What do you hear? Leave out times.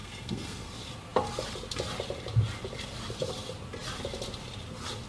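Spatula scraping and tossing small fried tempe pieces around a wok over a gas flame, with light sizzling of the oil.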